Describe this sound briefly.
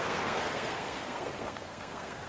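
Ocean surf: waves breaking and washing in.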